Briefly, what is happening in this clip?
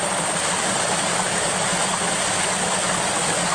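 Water rushing steadily over a small concrete dam spillway and down its apron.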